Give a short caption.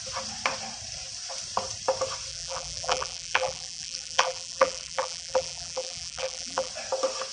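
Chopped onion, garlic and green chillies sizzling in oil in a non-stick frying pan while a wooden spatula stirs them, scraping and tapping against the pan many times at an uneven pace. The onion is being sautéed, under a steady frying hiss.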